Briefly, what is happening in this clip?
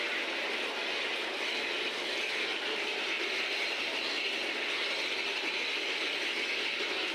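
Steam and hot water blowing out of a wood-fired steam boiler's pipe into a plastic bucket: a loud, steady hiss that does not let up.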